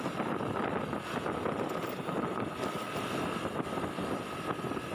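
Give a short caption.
Riding a motorbike at steady speed: wind rush on the microphone over the running engine, with a thin steady whine throughout.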